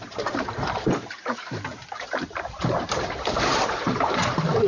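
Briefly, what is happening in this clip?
Irregular knocks and clatter aboard a small fishing boat.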